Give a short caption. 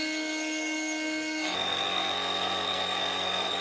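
Marlin GP80D battery-powered electric boat pump starting up and inflating a deflated PVC inflatable boat.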